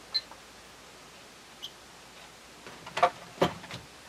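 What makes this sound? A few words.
Geiger counter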